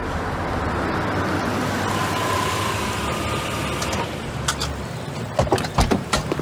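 A car running quietly at the curb, then a short cluster of sharp clicks and knocks about two thirds of the way through, the first the loudest.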